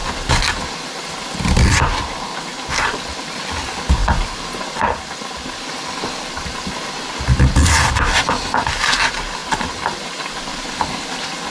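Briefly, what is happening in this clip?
Kitchen knife cutting through a peeled root vegetable and knocking on a wooden chopping board, in irregular clusters of knocks, with quieter stretches of slices being handled and slid on the board in between.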